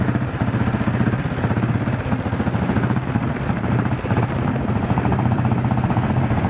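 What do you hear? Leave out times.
Vintage motorcycle engine idling steadily with a fast, even beat.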